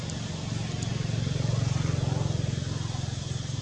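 A low engine hum of a passing motor vehicle, swelling to its loudest about one and a half seconds in and then fading.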